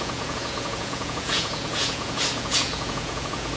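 Hairdressing scissors snipping through a thick bundle of long hair: one snip at the start, then four quick snips about one and a half seconds in.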